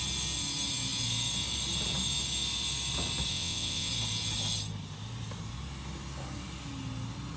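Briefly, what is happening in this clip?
John Deere compact track loader running.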